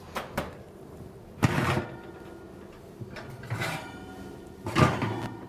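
A handful of short knocks and clinks of a glass mixing bowl and hands against a glass baking dish while shredded cheese is sprinkled over enchiladas. The louder clinks, about one and a half, three and a half and four and a half seconds in, ring briefly.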